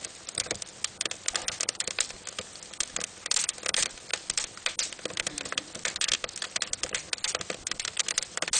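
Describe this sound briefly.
Wood fire in a fireplace crackling, with frequent sharp pops and snaps at an irregular pace.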